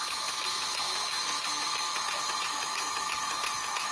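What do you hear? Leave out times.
Miniature steam-engine model on a wearable bracer running: a steady whine with rapid, even clicking from its moving parts.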